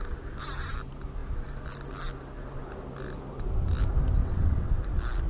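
Spinning fishing reel cranked steadily by hand, its gears whirring with scattered scratchy clicks as line is wound in. A louder low rumble comes in about three and a half seconds in.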